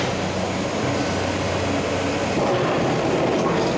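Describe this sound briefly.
Large CAT hydraulic excavator working: its diesel engine runs steadily under load while the steel bucket scrapes and digs through blasted rock, with stones grinding and clattering.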